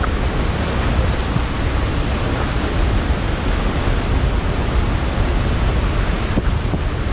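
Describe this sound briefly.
Steady rushing roar of a waterfall and its stream, with wind buffeting the microphone.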